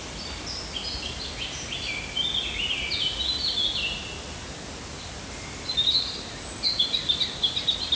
Soundscapes > Nature
20250418 18h00-21h00 - Gergueil forest chemin de boeuf
Subject : One of a few recordings from 10h37 on Friday 2025 04 18, to 03h00 the Saturday. Date YMD : 2025 04 18 Location : Gergueil France. "Chemin de boeuf". GPS = 47.23807497866109, 4.801344050359528 ish. Hardware : Zoom H2n MS mode (decoded in post) Added wind-cover. Weather : Half cloudy, little to no wind until late evening where a small breeze picked up. Processing : Trimmed and Normalized in Audacity.
21410, Rural, windless, Mid-side, France, Cote-dor, country-side, nature, Bourgogne-Franche-Comte, field-recording, Gergueil, Zoom-H2N, H2N, April, 2025, MS, ambiance, Forest, birds